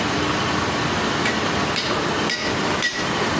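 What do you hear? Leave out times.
Blacksmith's hammer striking hot metal on an anvil.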